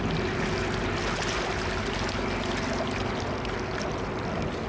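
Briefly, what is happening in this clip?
Steady mechanical drone of river and rail traffic over water washing at the riverbank.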